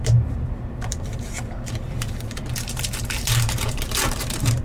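Foil wrapper of an Upper Deck Artifacts golf trading-card pack being torn open and crinkled, with scattered light clicks of cards being handled. The loudest rips come about three seconds in, and again just after.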